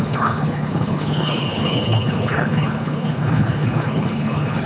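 Background ambience with a low steady rumble and a few short, faint bird-like chirps, mostly near the start.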